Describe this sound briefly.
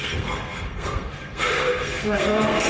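A man breathing hard in quick, noisy breaths while holding two kettlebells in the rack during a long-cycle set, the breathing of heavy exertion.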